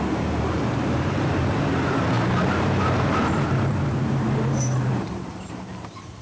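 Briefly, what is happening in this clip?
A motor vehicle engine running loud and close.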